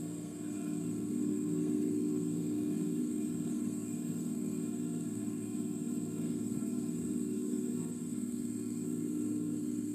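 Competition off-road 4x4's engine running steadily at idle.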